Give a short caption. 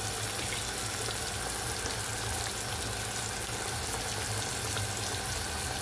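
Chicken thighs simmering in a honey jerk sauce in a frying pan, giving a steady, even bubbling and sizzle.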